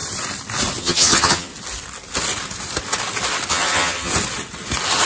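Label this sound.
bubble wrap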